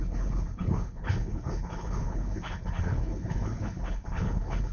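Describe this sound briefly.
Audi A6 Quattro's 2.5-litre V6 TDI diesel (AEL) idling at about 1000 rpm shortly after a cold start, with a steady rhythmic diesel clatter.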